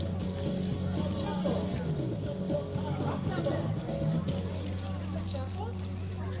neoscenes: tap dancers on Courthouse Square
AZ, USA